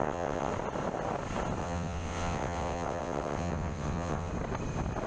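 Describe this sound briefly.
Wind rushing over the microphone of a moving vehicle, with steady engine and road noise underneath.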